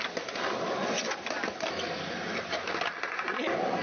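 Skateboard wheels rolling over concrete, with several sharp clacks of the board popping and landing, the loudest about three seconds in.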